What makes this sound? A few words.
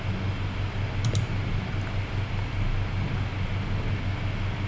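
computer mouse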